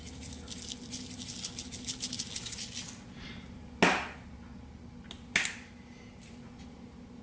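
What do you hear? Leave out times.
Spice shaker shaken over raw chicken pieces.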